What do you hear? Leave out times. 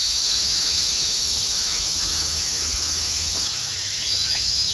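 A steady, high-pitched drone of insects in the surrounding trees.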